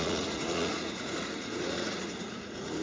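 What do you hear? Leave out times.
Outdoor background noise with a distant vehicle engine hum.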